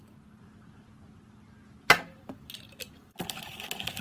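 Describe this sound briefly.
Handling of sauce bottles while seasoning food: a few light clicks.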